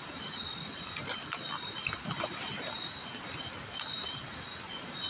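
Night insects trilling: a faint, steady, high-pitched drone, with a few soft clicks.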